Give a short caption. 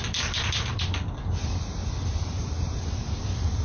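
Aerosol spray-paint can hissing in short bursts.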